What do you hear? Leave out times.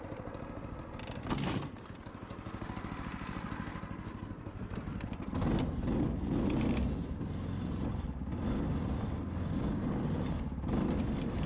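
Yerf-Dog 3203 go-kart's engine running as the kart drives through snow.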